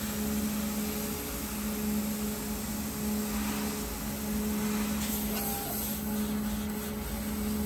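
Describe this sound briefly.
Amada ACIES 2515 punch/laser combination machine running. It makes a steady mechanical hum with a low tone that drops out briefly now and then, plus several short hisses.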